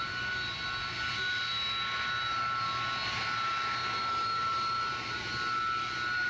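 USAF KC-10 Extender's General Electric CF6 turbofans running at taxi power: a steady jet whine, several high held tones over a rushing noise.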